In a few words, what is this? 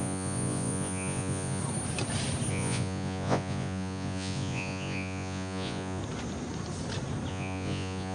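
insects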